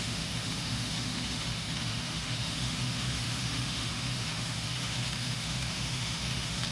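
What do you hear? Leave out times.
Pieces of elk filet mignon sizzling steadily in a skillet over a propane camp stove, with a steady low engine hum underneath. They are being seared further because they came out too rare inside.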